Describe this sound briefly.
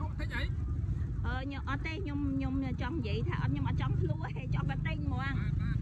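People talking in a busy market over a steady low rumble.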